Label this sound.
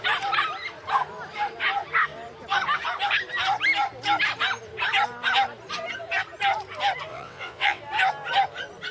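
dog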